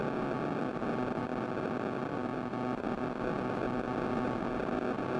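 Several racing outboard motors running together in the distance, a steady mixed engine drone with a noisy hiss over it.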